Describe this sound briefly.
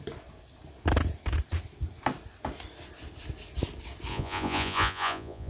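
Large kitchen knife cutting pork fat into cubes on a wooden cutting board: irregular knocks of the blade striking the board, with short slicing and scraping sounds between them.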